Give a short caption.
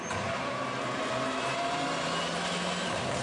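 Mitsubishi Lancer Evolution rally car's turbocharged four-cylinder engine approaching flat out on gravel, growing louder and climbing in pitch through the gears, with a few sharp cracks along the way.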